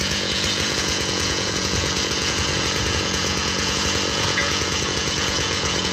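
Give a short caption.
Stihl 660 chainsaw with a 36-inch bar and ripping chain on a Granberg chainsaw mill: a few short sputters as it is pull-started.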